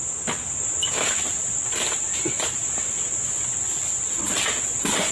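Steady high-pitched insect drone, with a few scattered faint knocks and rustles that come more often near the end.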